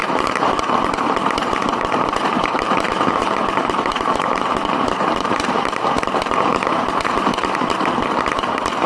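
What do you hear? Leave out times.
Fireworks fired at close range from the launch site.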